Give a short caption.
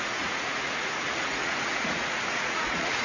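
Heavy tropical rain: a steady, even hiss of a downpour.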